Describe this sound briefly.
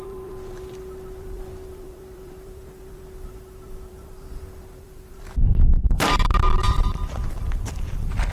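Wind buffeting the microphone, with faint voices, for most of the stretch.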